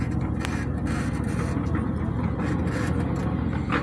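Steady low rumble of a ride-on miniature railway train running along its track, with a few light clicks.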